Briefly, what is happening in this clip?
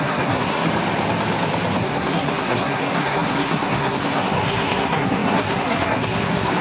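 Small single-cylinder diesel engine of a hydraulic hopper concrete mixer running steadily at a constant speed.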